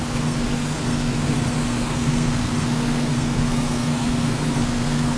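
Steady, even hiss with a faint low hum: an HP Pavilion dv6 laptop's cooling fan running while the machine boots.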